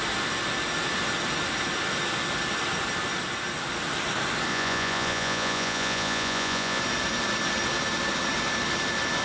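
In-flight noise inside the cargo hold of a C-17 Globemaster III: the steady roar of its four turbofan engines, unbroken throughout, with a thin steady whine over it.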